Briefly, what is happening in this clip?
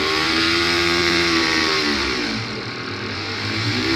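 Small electric motor of a variable-speed mini grinder whining as its speed is turned up and down on the control box knob.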